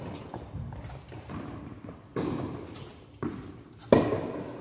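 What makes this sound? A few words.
tennis ball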